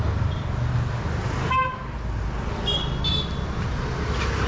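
Street traffic: a vehicle horn gives a short toot about two seconds in, followed a second later by two quick higher beeps, over a steady low rumble of engines.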